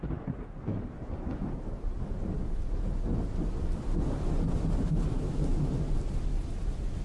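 A low, thunder-like rumble with a faint rain-like hiss, swelling gradually louder, with irregular deep surges loudest around the middle.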